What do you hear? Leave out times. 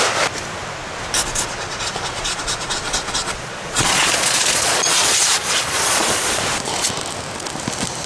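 Firewood and kindling being handled and set into a steel campfire ring: irregular rubbing and scraping of wood on wood and metal.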